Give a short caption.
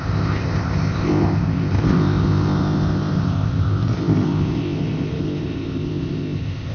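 ATV (quad bike) engine running under way, its pitch shifting up and down with the throttle.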